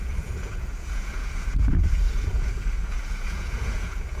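Steady low rumble of a sportfishing boat with churning water at the stern, and wind on the microphone. A single loud low thump just under two seconds in.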